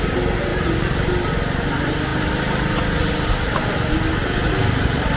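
A small engine running steadily at idle, a continuous low rumble.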